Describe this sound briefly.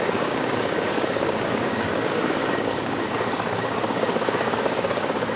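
Mil Mi-8-family military transport helicopter hovering close by.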